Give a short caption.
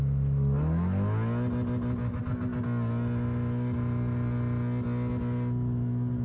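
A 1986 Toyota Corolla's engine and modified exhaust, heard from inside the cabin while driving.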